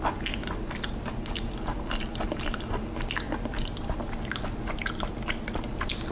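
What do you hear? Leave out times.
Close-up eating sounds: chewing, smacking and crunchy bites of raw cucumber, with the wet squish of fingers kneading rice and curry on a plate, many small clicks throughout. A steady low hum sits underneath.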